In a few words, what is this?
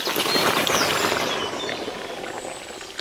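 frying pan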